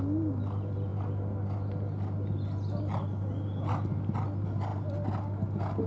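Horse's hoofbeats on a sand arena as it jumps a fence and canters on, a regular beat of about two strides a second starting around halfway through.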